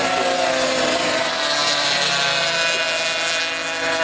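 Several classic Grand Prix racing motorcycles running at high revs through a bend, their engine notes overlapping and rising and falling in pitch.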